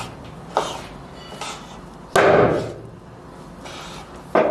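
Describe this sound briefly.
Chef's knife cutting a block of white fat into cubes on a wooden cutting board.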